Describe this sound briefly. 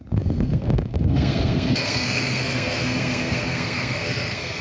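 ATR 72-600 turboprop's engines and propellers running as it turns to taxi.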